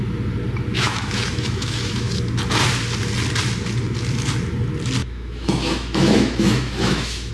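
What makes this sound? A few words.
plastic wrap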